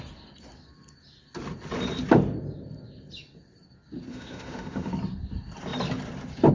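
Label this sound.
chicken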